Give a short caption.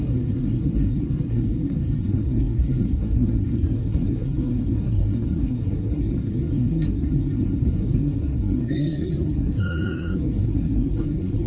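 Steady low rumble inside a commuter rail coach standing at a station.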